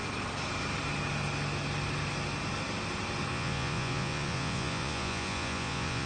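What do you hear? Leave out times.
Poultry slat washer running.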